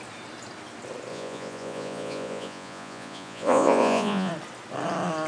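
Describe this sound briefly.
Miniature Pinscher puppy growling while it tugs on a toy.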